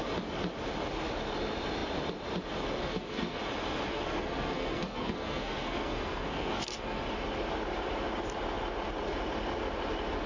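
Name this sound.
train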